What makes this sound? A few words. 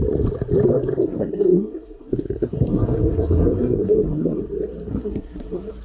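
scuba bubbles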